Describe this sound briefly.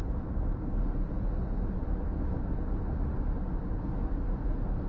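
Steady low rumble of a car cruising at freeway speed, tyre and engine noise heard from inside the cabin, with a few faint ticks.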